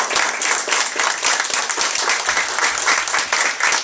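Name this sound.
applause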